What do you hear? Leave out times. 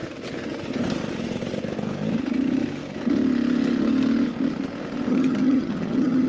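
Beta 300 RR two-stroke enduro motorcycle engine being ridden hard, its revs rising and falling in repeated short pulls.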